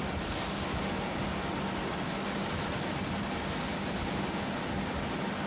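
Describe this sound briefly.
A PTFE rotation sintering oven running, a steady, loud rushing noise like its air-circulation fan, with a low steady hum underneath.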